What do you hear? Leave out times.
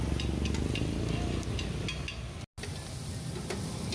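Metal spoon scraping and clinking on hot sizzling plates as onions and chilies are stir-fried, with a steady sizzle of frying food beneath many short clicks.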